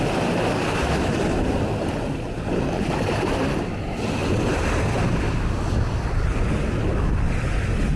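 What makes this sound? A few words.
waves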